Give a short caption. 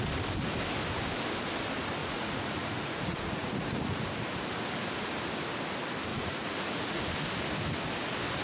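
Strong gusting wind from Hurricane Ike's remnants, rushing through trees and buffeting the microphone with low rumbles.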